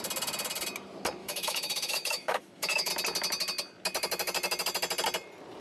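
Fast metallic tapping in four bursts of about a second each, a tool rattling against a pressure washer's pump housing to knock the stuck pump off the engine shaft.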